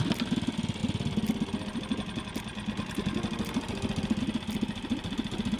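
Small Mercury outboard motor running steadily just after being pull-started, a fast even rattle of engine pulses.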